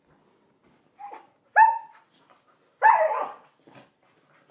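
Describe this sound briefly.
Dogs play-barking.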